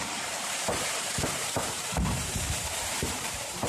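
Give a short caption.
Fireworks display: a continuous hiss of rising comets and fountains.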